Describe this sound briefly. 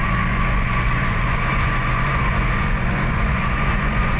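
Cabin noise of a car cruising on a concrete motorway: a steady engine hum under loud tyre and road rumble.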